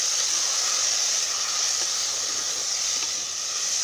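Chopped tomatoes and onions frying in hot oil in a clay pot, sizzling steadily as they sauté.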